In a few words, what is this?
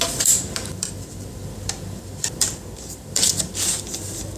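laptop cover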